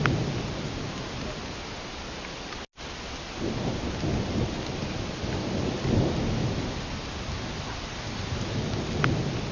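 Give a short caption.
Waterfall rushing.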